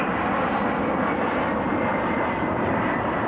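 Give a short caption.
A-10 Thunderbolt II jet flying past, its twin TF34 turbofan engines giving a steady loud rush with a high whine that slowly falls in pitch.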